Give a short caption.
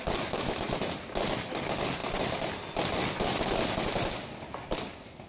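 Feu de joie (harsh fire).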